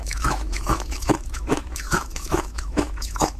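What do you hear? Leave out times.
Ice cubes coated in matcha powder being bitten and chewed close to the microphone: a dense, uneven run of crisp crunches and cracks that keeps going.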